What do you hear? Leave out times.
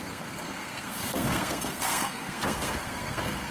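Front-loading garbage truck with a Curotto-Can automated arm running as it pulls up to a wheeled trash cart.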